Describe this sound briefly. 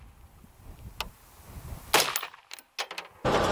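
Wind buffeting the microphone.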